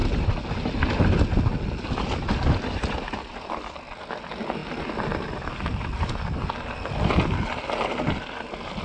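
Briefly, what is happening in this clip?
Transition Sentinel full-suspension mountain bike riding fast down a dirt forest trail: tyres rolling over dirt and roots with constant rattles and knocks from the bike, and wind buffeting the camera's microphone.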